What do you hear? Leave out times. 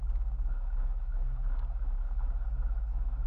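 Sportfishing boat's engines running steadily under way, a constant low rumble with water rushing in the wake. A few short sharp knocks or wind gusts cut across it.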